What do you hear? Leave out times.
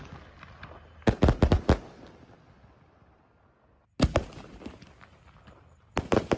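Ajanta 'Hulk' 8-step skyshot shells bursting in the air with sharp bangs.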